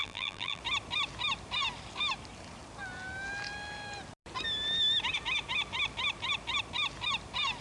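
Gulls calling: a quick run of short yelping calls, about four a second, then one longer drawn-out call. After a brief break about halfway through, the same sequence plays again.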